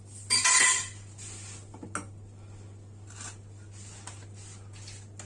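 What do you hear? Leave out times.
A utensil clinking and scraping against a stainless steel mixing bowl as a liquid quiche filling with shredded cheese is stirred.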